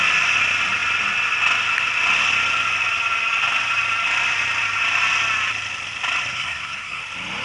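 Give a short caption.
Quad (ATV) engine idling steadily.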